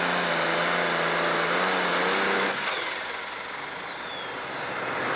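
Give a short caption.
Single-turbo diesel engine of a John Deere pro stock pulling tractor at full throttle dragging the weight sled, its pitch slowly sagging under the load.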